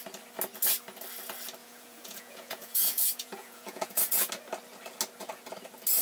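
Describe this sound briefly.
Cordless drill driving screws into a metal shelf bracket on wood paneling in short bursts, mixed with clicks and clatter from handling the bracket and tool.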